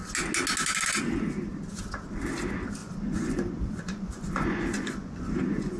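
Rapid ratchet clicking, about ten clicks a second for just under a second, then faint light metal taps and scrapes from a small tool working the grub screw at the centre of a bicycle cassette.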